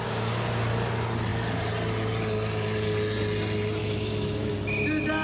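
Ferrari 458's naturally aspirated V8 running steadily at low revs as the car rolls slowly past, its pitch sagging slightly. A brief high-pitched sound cuts in near the end.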